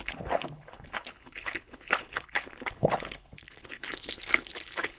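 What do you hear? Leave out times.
Close-miked eating of creamy, saucy ramen noodles: irregular wet slurps, sticky chewing and smacking mouth sounds.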